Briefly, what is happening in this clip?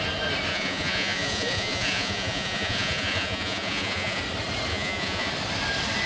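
Milwaukee Road 261, a 4-8-4 steam locomotive, rolling slowly past at close range: steady running noise with several thin high tones that shift in pitch.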